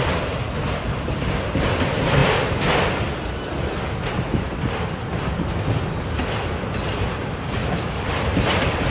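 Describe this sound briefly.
Freight train of autorack cars rolling slowly past on the rails: a steady rumble of wheels with faint irregular knocks, and wind buffeting the microphone.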